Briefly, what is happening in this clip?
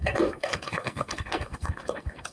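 Creamed butter-and-sugar cookie dough being stirred by hand in a mixing bowl.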